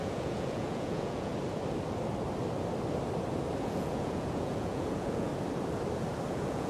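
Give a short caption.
Ocean surf breaking on a beach: a steady, deep rush of waves with no distinct breaks between them.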